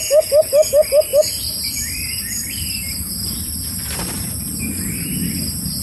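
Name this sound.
dove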